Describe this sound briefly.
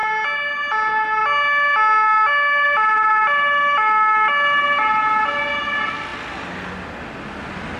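French two-tone emergency sirens sounding their alternating high and low notes.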